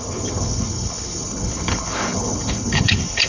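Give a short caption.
Steel C-clamp handled and its screw turned against a scooter tyre, giving light metal clicks.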